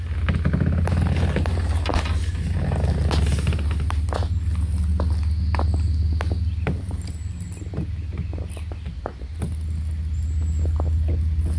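Low steady rumble with scattered small clicks and knocks, and one sharper knock about one and a half seconds in: handling noise from a camera being panned around from a kayak on calm water.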